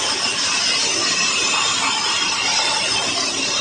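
Band saw running and cutting through a thick wooden block: a steady, high-pitched rasp that holds an even level without a break.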